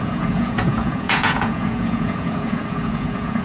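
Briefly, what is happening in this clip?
Plastic and metal cookware clattering as the lid comes off the Thermomix Varoma steamer and the basket of cooked meat is handled.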